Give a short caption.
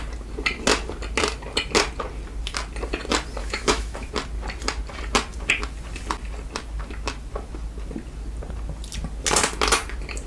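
Biting and chewing a chocolate-coated ice cream bar.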